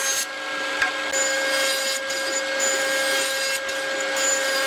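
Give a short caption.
Electric power tool running steadily while it cuts or sands pine wood.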